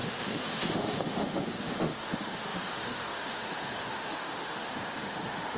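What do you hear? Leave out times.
Steady outdoor background noise: a broad rumble like wind or distant traffic under a constant high-pitched hiss, with no bird calls standing out.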